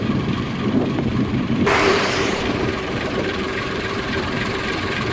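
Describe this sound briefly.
Narrow-gauge diesel locomotive running steadily as it hauls a train of wagons.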